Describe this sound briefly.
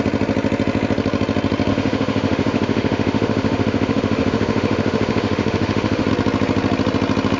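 Two-wheel power tiller's single-cylinder diesel engine running steadily under load as it ploughs through flooded paddy mud.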